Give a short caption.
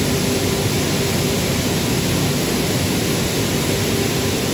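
Steady industrial din of a plastic-recycling washing line running: electric motors, mixers and screw conveyors together, with a constant low hum and a steady higher tone under an even noise. It gets a little louder past the midpoint.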